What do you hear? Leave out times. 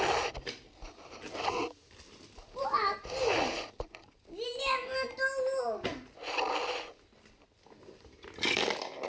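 A young child's voice making short wordless exclamations and babble.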